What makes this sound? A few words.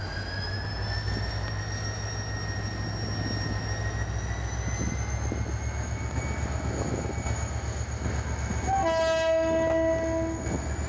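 diesel locomotive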